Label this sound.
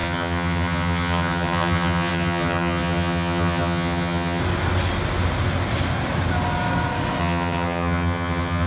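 train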